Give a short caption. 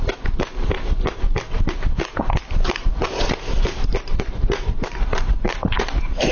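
Close-miked chewing of passion fruit pulp, the seeds crunching in quick, crackly clicks.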